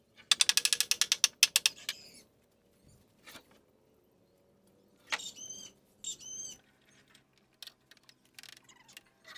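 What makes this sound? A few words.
ratchet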